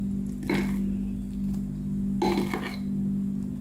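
A spatula clinking twice against the dishes while whipped cream is scooped and dolloped onto a cake in a glass baking dish, about a second in and again halfway through. A steady low hum runs underneath.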